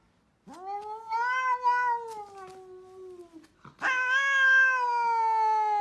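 Domestic cat yowling: two long, drawn-out calls of about three seconds each, the pitch slowly falling through each, after a short meow at the start.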